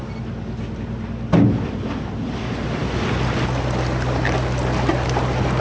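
A boat's engine hums steadily while small pieces of glacier ice fizz and crackle around the hull in many tiny ticks, growing denser in the second half. A single loud knock comes about a second in.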